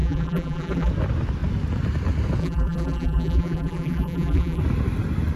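Loud, steady vehicle road noise with a heavy low rumble and no clear engine pitch.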